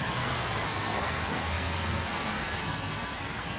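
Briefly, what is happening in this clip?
Interior running noise of a 71-605A tram in motion: a steady rumble of wheels on rails and running gear.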